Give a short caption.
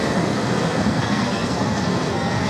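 Train of Cravens passenger coaches rolling past close by: a steady rumble and clatter of wheels on the rails.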